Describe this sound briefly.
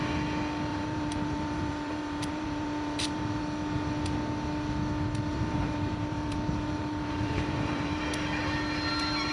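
Diesel locomotive rolling slowly past close by, its engine running with a steady drone, with scattered sharp ticks.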